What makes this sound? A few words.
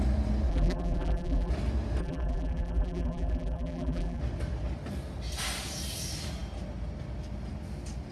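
diesel locomotive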